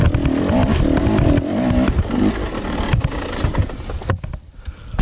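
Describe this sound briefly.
Two-stroke enduro dirt bike engine revving and easing off as it climbs a rocky hill trail, its pitch rising and falling.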